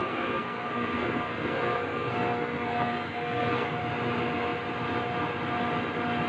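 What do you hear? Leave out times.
Ice plant refrigeration compressors running: a loud, steady machine drone with a constant humming tone through it.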